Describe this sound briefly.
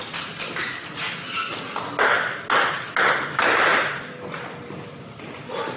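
Table tennis ball being played.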